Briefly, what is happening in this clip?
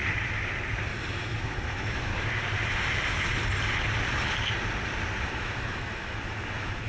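Wind noise from airflow over the microphone in paraglider flight.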